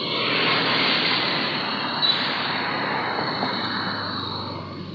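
A rushing noise that swells, holds for a few seconds and fades away about five seconds in, with a short sharp knock a little after two seconds.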